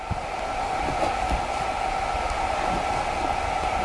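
Steady whirring hum of a small motor, even in pitch throughout, with faint scratches of a ballpoint pen writing on paper.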